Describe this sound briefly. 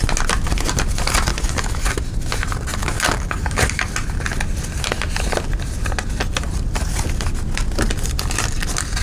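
Origami paper being folded and creased by hand.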